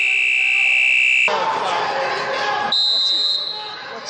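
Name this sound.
buzzer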